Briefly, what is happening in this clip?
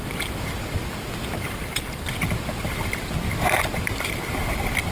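Kayak paddling on calm water: quiet paddle strokes and dripping.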